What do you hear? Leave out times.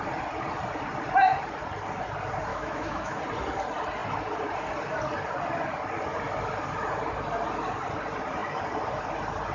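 River water running steadily over rocks in shallow rapids. People's voices break in briefly.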